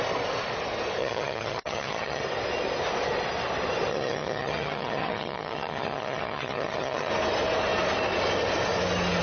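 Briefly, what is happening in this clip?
Steam-hauled train passing on the rails.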